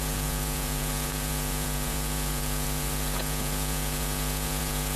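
Steady electrical mains hum in a computer's microphone input, with faint hiss and a faint click about three and a half seconds in.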